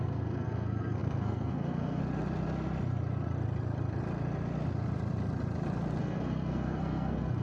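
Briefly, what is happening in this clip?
Motor scooter running steadily under way, with engine, road and wind noise on the microphone.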